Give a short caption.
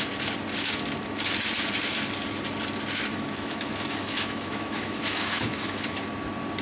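Cake flour pouring from a container into a stainless-steel mixing bowl.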